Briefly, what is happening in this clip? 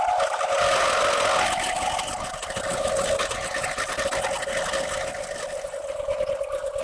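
Milling head on a planer mill driving a face mill along a long metal shim: a steady machining noise of the cutter cutting and the spindle running.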